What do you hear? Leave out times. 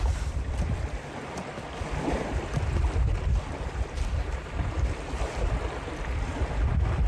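Small waves washing onto a gravel beach.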